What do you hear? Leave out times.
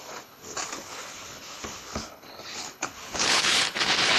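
Handling noise on a phone's microphone: faint rustling and scraping.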